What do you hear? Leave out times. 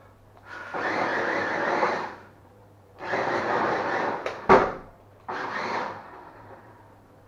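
Mondo Motors 1:10 Porsche 918 toy RC car driven in repeated bursts, its small electric motor and gears whirring and its hard tyres skidding on a wooden floor.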